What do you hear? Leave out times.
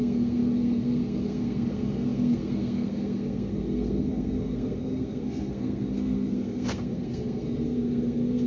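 Inside the cabin of an Airbus A320neo on the ground: its CFM LEAP-1A turbofans running at idle, a steady drone with a couple of low steady tones over a rumble.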